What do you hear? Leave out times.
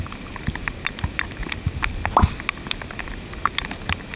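Irregular light ticks of raindrops striking the camera housing over a faint steady hiss, with a few dull knocks.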